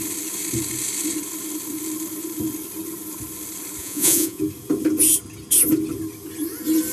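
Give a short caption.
Flood coolant splashing and spraying inside a Hardinge CNC milling machine's enclosure over a steady machine hum. The spray hiss drops out briefly a few times.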